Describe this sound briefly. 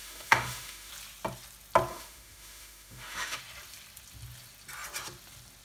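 Beef cubes with green chillies frying in oil in a nonstick wok, sizzling steadily while a spoon stirs them.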